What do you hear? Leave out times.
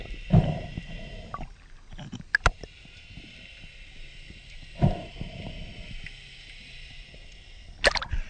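Underwater sound picked up by a diver's camera: water noise with irregular knocks and clicks as gloved hands handle a giant rock scallop and push it into a mesh catch bag.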